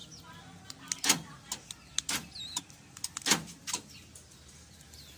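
Central-locking door lock actuators clunking as the keyless-entry remote is pressed: two loud thunks about two seconds apart, with lighter clicks around them.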